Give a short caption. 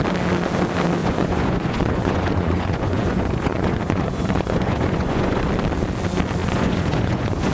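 DJI Phantom 2 quadcopter's four electric motors and propellers humming steadily, heard from the GoPro slung beneath it, with heavy prop-wash wind noise on the microphone. The hum drifts slightly in pitch as the motors change speed.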